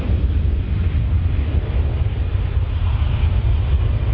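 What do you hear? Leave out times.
The twin rear-mounted turbofans of a Bombardier CRJ900 regional jet at takeoff thrust as it races down the runway and lifts off.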